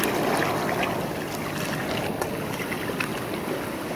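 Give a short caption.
Steady outdoor ambience, an even rushing noise, with a few faint scattered ticks.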